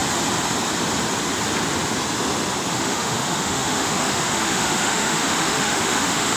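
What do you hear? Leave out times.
River water pouring through barrage sluice gates and churning into white water below the concrete piers: a loud, steady rushing.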